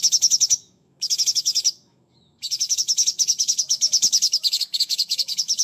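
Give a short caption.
Orange-bellied leafbird (cucak cungkok) singing loudly in rough, rapid high-pitched phrases of chattering notes.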